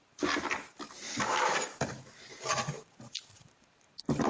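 Handling noise of a CB transceiver's metal case being picked up and turned over on a desk: a run of short rubbing and scraping sounds, a sharp click a little past three seconds, and a louder knock-and-scrape near the end.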